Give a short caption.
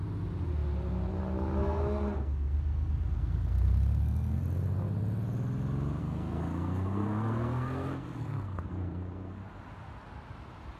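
Sports car engines idling.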